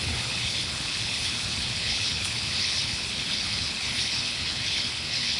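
Steady high hiss of outdoor night ambience under a dark, stormy sky, with a faint low rumble beneath it and a single sharp click about two and a half seconds in.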